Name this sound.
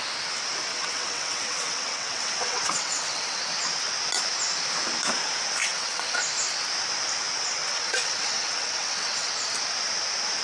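knocking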